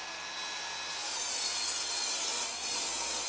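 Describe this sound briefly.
Table saw running and ripping a wide panel of sheet goods along its length.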